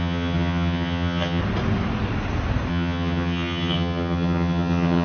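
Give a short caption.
Road traffic with motor vehicle engines running steadily.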